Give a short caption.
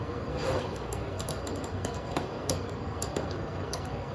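Small metal screws and a small screwdriver clicking and scraping as screws are picked up and driven into a hard drive through its plastic NAS drive tray. Scattered light clicks.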